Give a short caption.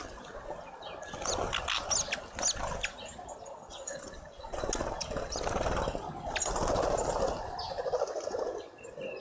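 Small wild birds chirping and calling at a garden seed feeder.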